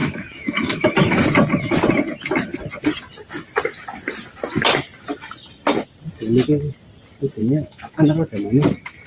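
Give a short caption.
Irregular knocks and rattles of plastic harvest crates and a hand trolley being moved and handled, with scattered footsteps.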